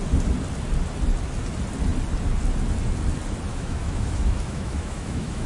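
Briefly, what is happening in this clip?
Steady rain hissing, with deep rolls of thunder.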